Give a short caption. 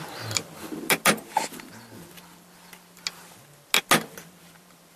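Small hammer tapping a round punch against a flintlock pistol barrel, staking the edges of the V-notch to close it tight on the brass front sight's base.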